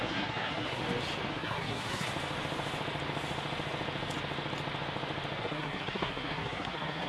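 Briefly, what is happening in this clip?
Steady outdoor noise with a low hum.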